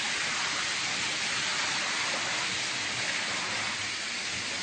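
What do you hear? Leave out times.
Creek water tumbling in a small cascade between granite boulders: a steady, splashing rush.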